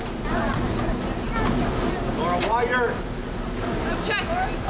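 Several short calls from distant voices across an open field, heard over a steady low outdoor background rumble.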